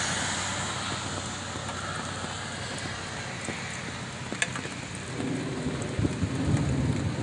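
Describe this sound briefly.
Steady hiss of heavy rain falling on a wet parking lot.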